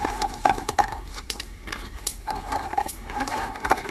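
Small clicks and knocks of cabbage leaves and snail shells being handled in a metal cooking pot, scattered irregularly.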